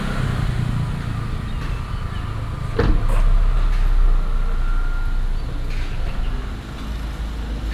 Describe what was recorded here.
In the square of the temple, Bird call, Garbage truck arrived, traffic sound, Primary school information broadcast, Binaural recordings, Sony PCM D100+ Soundman OKM II